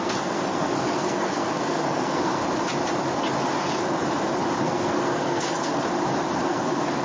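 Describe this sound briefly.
Steady in-flight cabin noise of a Boeing 737-800: the even drone of its CFM56-7B turbofan engines and airflow over the fuselage.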